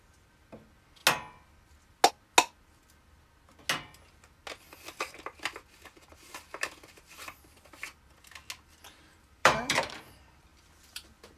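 Hario Mini Slim hand coffee grinder being handled as the ground coffee is tipped and knocked out into the paper filter: a few sharp knocks, then a run of lighter ticks and rattles, and a loud clatter about nine and a half seconds in.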